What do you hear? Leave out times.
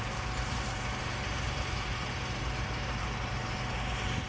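Diesel engines of heavy asphalt-paving equipment running steadily, a Caterpillar 420E IT backhoe loader driving among them, with a thin steady whine over the low engine drone.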